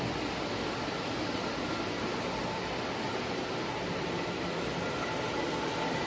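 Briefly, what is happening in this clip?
Lionel O-gauge model trains running on three-rail track: a steady rolling rumble of wheels on the rails with a faint steady whine.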